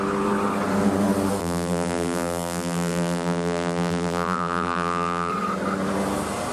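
Several two-stroke racing kart engines running on the track, their notes overlapping in a steady drone.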